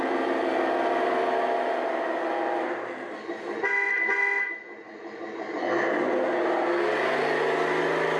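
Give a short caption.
Simulated engine sound from the Tamiya Toyota Tundra Highlift RC truck's multi-function sound unit, revving up and falling back in waves through its small speaker.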